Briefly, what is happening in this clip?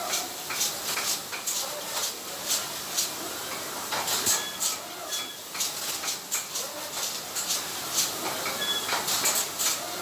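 Automatic bottle-capping machine running, with a steady rattle and clicking of plastic bottles and caps on the conveyor under a constant hiss.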